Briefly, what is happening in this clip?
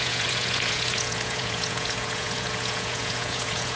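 Onions, bell peppers and tomatoes sizzling in a frying pan while being stirred with a wooden spatula, with a few light knocks of the spatula against the pan.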